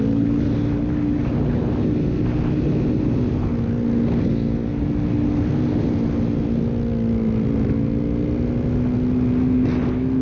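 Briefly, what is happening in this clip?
Yamaha WR450F snowbike's single-cylinder four-stroke engine running steadily.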